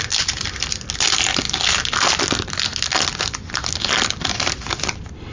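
Wrapper of a trading-card pack crinkling and tearing as it is pulled open by hand: a rapid, uneven run of crackles that stops shortly before the end.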